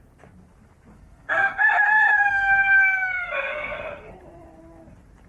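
A rooster crowing once: a single long call that starts about one and a half seconds in, holds for a couple of seconds, then drops in pitch and trails off.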